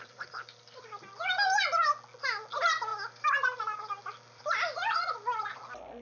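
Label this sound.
laughter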